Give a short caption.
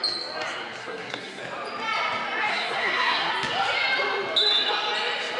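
Basketball game sound in a large echoing gym: the ball bouncing on the hardwood court and spectators' voices calling out, with a few short, high whistle tones.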